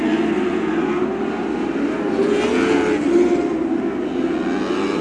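Several motorcycle-engined lightning sprint cars racing together, their engines running at high revs with the pitch wavering up and down as they lift and get back on the throttle through the turn.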